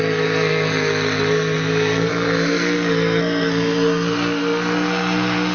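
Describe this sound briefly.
A square-body Chevrolet pickup's engine runs hard at steady high revs while pulling a weight-transfer sled.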